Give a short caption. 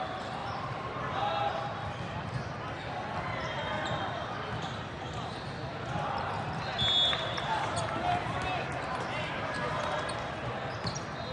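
Indoor volleyball match din in a large echoing hall: many overlapping voices, with occasional sharp volleyball hits and short sneaker squeaks on the sport-court floor.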